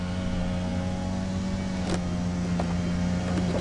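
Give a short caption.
Dense, steady hum of many honeybees buzzing around an opened hive.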